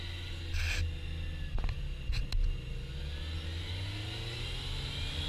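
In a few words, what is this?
motorcycle engine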